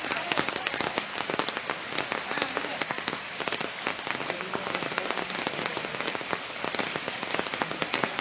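Steady rain falling on hard surfaces, a dense patter of small drop ticks, with faint voices in the background.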